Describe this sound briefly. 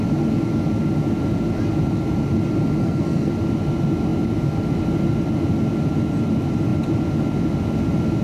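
Steady cabin noise inside a Boeing 777-200ER airliner in flight: the low roar of the jet engines and airflow, with a faint steady high whine over it.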